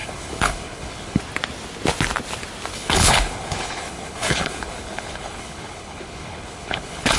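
A boot stamping on thin shore ice, which cracks under it: a string of sharp cracks and knocks, a longer crunch about two and a half seconds in, and a quick cluster of loud cracks near the end.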